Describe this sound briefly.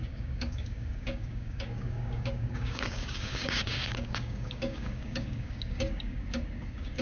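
Kienzle pendulum wall clock ticking steadily, its escapement giving an even tick-tock.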